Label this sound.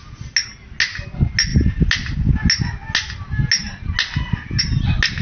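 hammer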